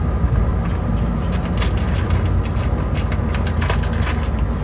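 Cats eating from a shared pan, a scatter of faint, irregular crunching clicks over a low steady rumble.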